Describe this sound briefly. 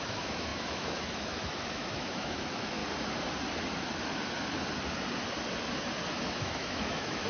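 Steady rush of running water, slowly growing louder.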